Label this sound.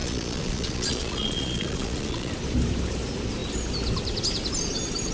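rain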